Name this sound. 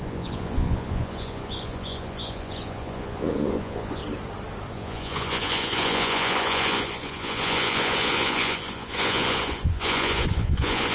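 sesame seeds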